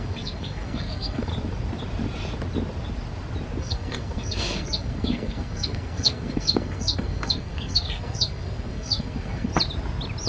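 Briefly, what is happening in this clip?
Newly hatched ducklings peeping.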